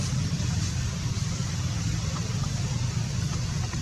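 A steady low engine drone, like a motor idling, under a constant hiss.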